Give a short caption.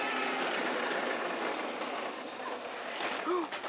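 Small engine of a child's mini dirt bike buzzing.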